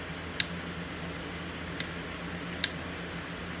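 Steady low hum of an electric fan, with three short sharp clicks spread across it, the first and last the loudest.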